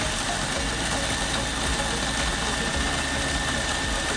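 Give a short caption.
Food processor motor running at speed, grinding biscuits, oats and almond flakes into crumbs for a cheesecake base.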